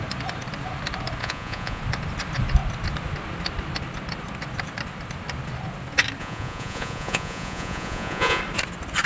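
Small clicks and light metallic taps of a spark plug and hand tools being handled in a car's engine bay, with a sharper tap about two-thirds of the way in. A brief pitched toot, like a car horn, sounds about eight seconds in.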